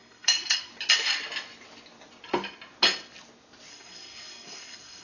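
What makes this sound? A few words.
dishes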